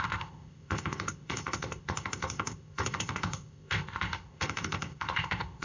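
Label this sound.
mechanical keyboard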